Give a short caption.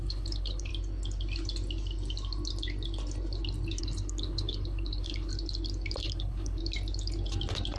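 Aquarium sponge filter bubbling and dripping, a steady stream of small water ticks over a low steady hum.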